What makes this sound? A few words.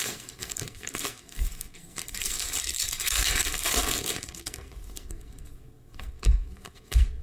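card pack wrapper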